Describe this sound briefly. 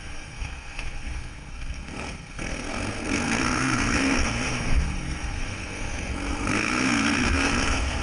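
Motocross bike engine heard from the rider's helmet camera, revving up and down in several surges as the rider accelerates and backs off around the dirt track, over a constant rush of noise. Sharp knocks.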